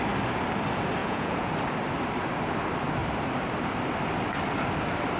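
Steady city street traffic noise, with one short click about four and a half seconds in.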